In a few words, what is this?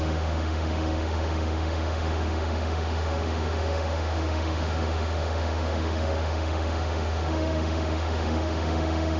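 aircraft engine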